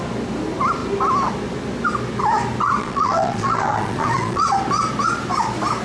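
Three-and-a-half-week-old Labrador retriever puppy whimpering: a quick string of short, high, wavering squeaks that starts about a second in and keeps going.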